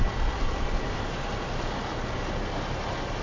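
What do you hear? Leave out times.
Range Rover SUV running at a slow crawl as it rolls down bare sandstone, heard from outside the vehicle.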